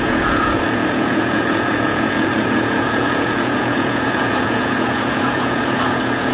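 CNC mill running steadily with its spindle spinning round bar stock against a stationary cutting tool held in the vise, the mill used as a lathe: an even machine hum and hiss with a steady high whine.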